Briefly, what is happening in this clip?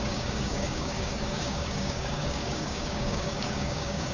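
Shower spray hissing steadily as water pours down over a person in a bathtub shower.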